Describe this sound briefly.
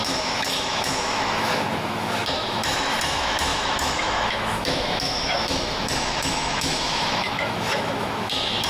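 Hammer driving a steel chisel against a Ford Fiesta ST wheel hub clamped in a bench vise.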